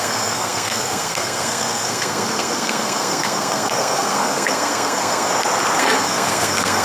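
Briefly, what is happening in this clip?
Steady, high-pitched insect chorus, a continuous drone at two pitches.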